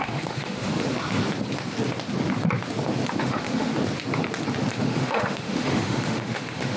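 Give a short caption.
Wood campfire burning, with a steady low rush and frequent sharp crackles and pops from the burning logs.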